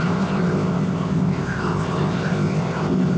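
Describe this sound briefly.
Small motorcycle engine running steadily at low revs, heard from the rider's own bike.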